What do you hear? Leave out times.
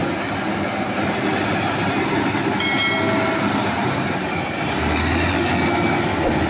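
Caterpillar motor grader's diesel engine running steadily as the machine works through mud.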